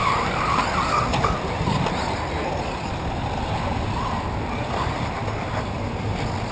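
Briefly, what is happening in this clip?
1/8-scale electric off-road RC buggies racing: thin motor whines rising and falling as the cars speed up and slow, over a steady low rumble.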